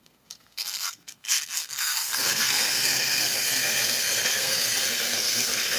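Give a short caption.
Two small plastic wind-up walking toys running together, their clockwork mechanisms giving a steady buzzing whir as they walk across a tabletop, after a few clicks as they are wound and set down.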